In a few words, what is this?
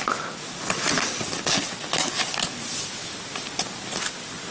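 trading cards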